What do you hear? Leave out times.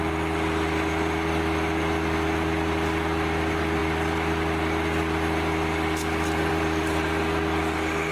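Compact tractor's engine running steadily while it works a loader-mounted stump puller.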